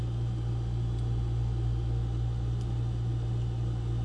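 Steady low machine hum, with two faint light ticks about a second and a half and two and a half seconds in as a crimped pin is worked into a plastic wiring connector.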